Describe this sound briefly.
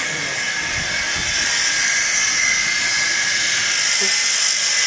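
Electric motor spinning an abrasive sanding wheel with a steady whine and hiss.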